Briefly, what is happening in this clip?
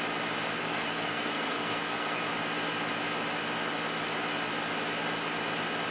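A machine hums steadily at a constant pitch throughout.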